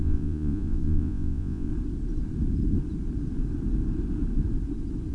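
Wind buffeting an outdoor webcam microphone: an uneven low rumble that swells and dips in gusts.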